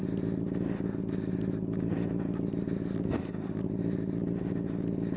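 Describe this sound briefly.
Motorcycle engine running at steady revs while riding along at speed.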